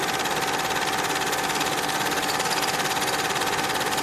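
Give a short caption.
Cine film projector running: a steady mechanical whirr with a constant mid-pitched hum, unchanged through the whole stretch.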